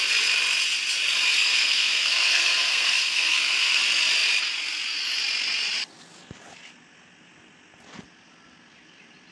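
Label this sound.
angle grinder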